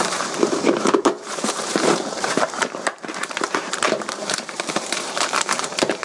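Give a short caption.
Plastic food packaging and a disposable plastic glove crinkling and rustling with many small clicks as raw chicken thigh meat is unwrapped and handled.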